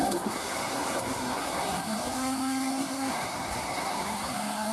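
Electric countertop blender running, blending milk with banana, dates and almonds; it starts suddenly, and its whir wavers in pitch a couple of times as the thick drink churns.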